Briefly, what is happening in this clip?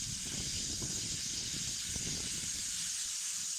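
Polish TKh steam tank engine giving off a loud, steady hiss of escaping steam.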